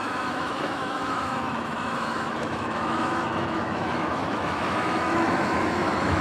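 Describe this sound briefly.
Sur-Ron electric dirt bike riding on grass and pavement: the electric motor's whine holds a steady pitch for long stretches and rises and falls as the speed changes, over a continuous rush of tyre and wind noise.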